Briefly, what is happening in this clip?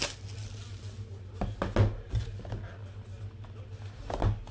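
A box of trading cards handled close to the microphone: a few sharp knocks and light rustling of cardboard.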